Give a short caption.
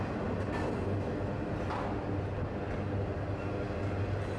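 Double-stack intermodal freight train rolling across a steel girder bridge: a steady low rumble of wheels and well cars.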